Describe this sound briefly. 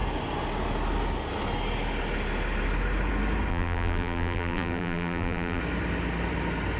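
Heavy diesel engines of a Shantui SD16 crawler bulldozer and an excavator running under load, a steady deep rumble that swells and eases several times as the machines push against the stump.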